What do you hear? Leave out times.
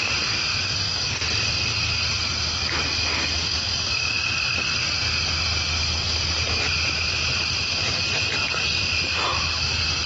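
Crickets trilling steadily in a night chorus, swelling and fading, with a few faint clicks now and then.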